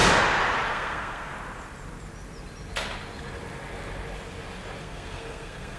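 A single loud bang that rings out and fades slowly over about two seconds, as in a large echoing hall, followed by a sharp click about three seconds in.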